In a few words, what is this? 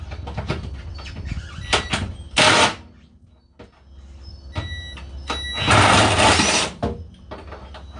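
impact wrench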